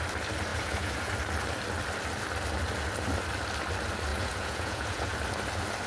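Tomato and yogurt sauce simmering in a frying pan: a steady soft sizzle with faint fine crackles.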